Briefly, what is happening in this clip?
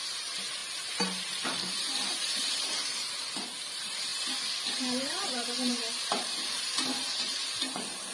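Tomatoes, green chillies and onions sizzling in oil and ghee in a pressure cooker pot while being stirred and sautéed with a metal slotted ladle.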